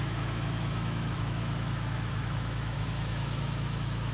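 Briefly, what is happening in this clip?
1955 Jaguar XK140's 3.4-litre twin-cam straight-six running at a steady fast idle while still cold, its auxiliary starting carburettor holding the revs up.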